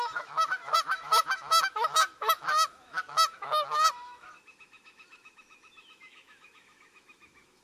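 Geese honking: a loud, rapid series of repeated calls that stops about four seconds in, followed by a much fainter, rapid pulsed call.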